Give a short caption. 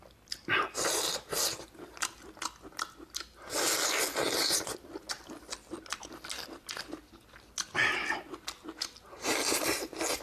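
Close-up eating sounds of a man biting and chewing a peeled bamboo shoot.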